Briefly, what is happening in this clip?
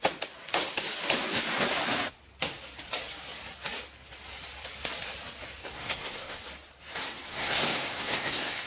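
Large palm fronds and dry leaf litter rustling and crackling as the fronds are cut and dragged through undergrowth, with many sharp snaps and cracks of stems. The sound comes in stretches with a few short pauses.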